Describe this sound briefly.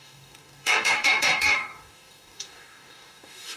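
Metal spatula scraping and chopping scrambled eggs on the steel plate of a Royal Gourmet 36-inch flat-top griddle, one short ringing stroke at a time.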